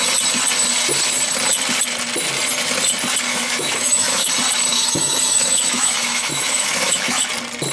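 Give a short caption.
A machine's row of spring-loaded plungers working over brass cylinders, running with a steady, regular mechanical rhythm of repeated clacks.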